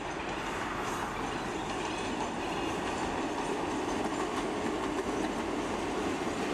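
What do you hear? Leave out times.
Freight train of empty flatcars rolling past behind a diesel locomotive.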